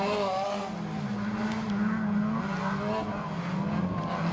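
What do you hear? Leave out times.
Race car engines on a dirt track, several at once, revving up and down over and over as the drivers accelerate and shift gears.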